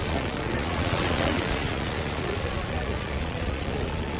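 Bay of Bengal surf breaking on the beach: a steady, unbroken wash of waves.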